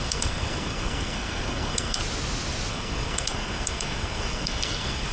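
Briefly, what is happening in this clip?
Computer mouse clicking: about seven sharp clicks or quick pairs of clicks, spread unevenly, against faint room hiss.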